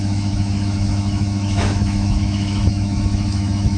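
A steady low motor-like hum that does not change, with a brief soft rustle about two seconds in.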